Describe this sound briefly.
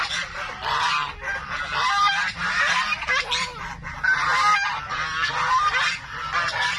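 A flock of white domestic geese honking almost without a break, many calls overlapping.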